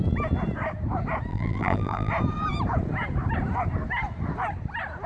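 Several excited flyball dogs barking rapidly and shrilly, several barks a second without a break, with a long drawn-out high whine held for about a second near the middle.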